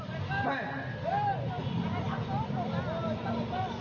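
People talking, with a man calling out "hey!" about a second in, over the steady low hum of street traffic.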